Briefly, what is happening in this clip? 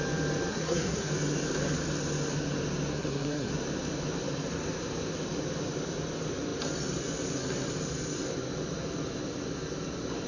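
NS SGM Sprinter electric multiple unit running along the track, heard from inside the driver's cab: a steady, loud rumble of wheels and running gear with a hum, broken by a few sharp clicks.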